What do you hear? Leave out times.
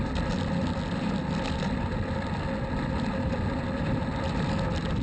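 Wind buffeting the microphone of an action camera on a bicycle moving at speed.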